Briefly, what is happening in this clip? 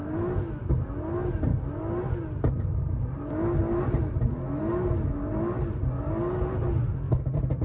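Nissan GT-R R35's twin-turbo V6, heard from inside the cabin while the car is driven on snow.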